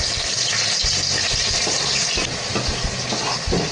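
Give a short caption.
Chopped shallots, garlic and chillies hitting hot oil in a wok.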